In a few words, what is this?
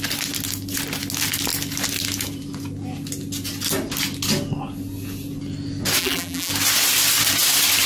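aluminium foil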